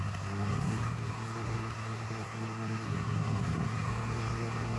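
Swaraj 744 tractor's three-cylinder diesel engine running steadily while its hydraulics tip the loaded trolley. A thin high whine joins about four seconds in.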